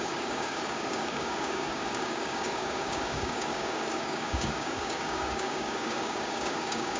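Bat-rolling machine at work, its rollers turning an alloy bat under pressure: a steady hum with a light tick about twice a second.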